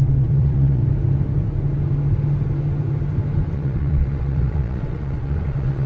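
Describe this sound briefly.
Car cabin noise while driving at steady speed: a constant low engine hum over the rumble of tyres on the road.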